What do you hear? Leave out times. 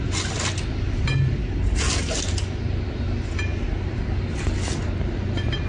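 Metal kitchen tongs clicking and scraping against a foil-lined baking sheet while baked chicken nuggets are picked up and set on a plate: scattered light clicks and short crinkles.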